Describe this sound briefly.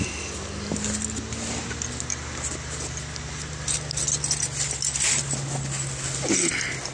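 Keys jangling and gear being handled.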